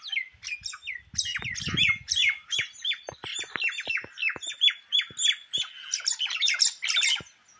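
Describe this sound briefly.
Birds squawking and chattering harshly while fighting: rapid, rasping calls in three long bouts separated by short lulls.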